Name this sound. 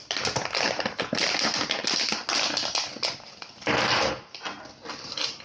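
plastic bag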